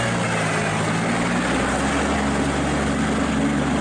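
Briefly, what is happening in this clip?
2007 Kubota L3430 compact tractor's diesel engine running steadily as the tractor drives.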